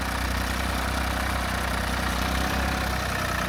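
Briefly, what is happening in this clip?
Nuffield 3/42 tractor's BMC three-cylinder diesel engine running steadily under load while pulling a plough, a low, even engine note.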